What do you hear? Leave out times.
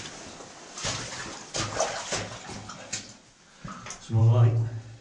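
Irregular knocks and scrapes of cavers' boots and gear moving over rock in a mine passage, with a few brief voices.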